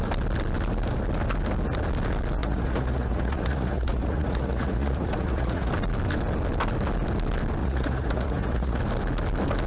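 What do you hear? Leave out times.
Tyres running on a loose gravel road at about 60 km/h, heard from inside the car's cabin: a steady, loud rumble with small stones constantly ticking and pinging against the car.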